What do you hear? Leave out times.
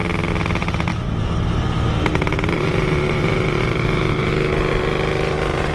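Yamaha RX King's two-stroke single-cylinder engine, really noisy, running steadily while riding.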